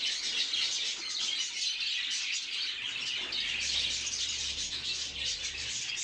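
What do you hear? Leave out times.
Budgerigars chirping continuously, many high twittering calls overlapping.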